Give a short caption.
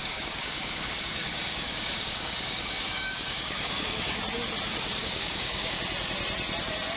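Portable band sawmill running steadily, its engine-driven blade sawing lengthwise through a hard acacia log.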